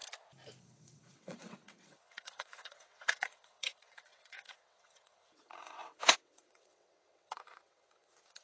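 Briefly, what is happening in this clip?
Metal parts of a Hafco BD 325 drill press being handled during assembly: scattered clinks and knocks of bolts and washers, with scraping and rubbing of metal parts.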